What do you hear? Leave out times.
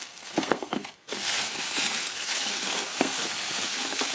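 Plastic wrapping crinkling and rustling as a bicycle helmet is handled and unwrapped.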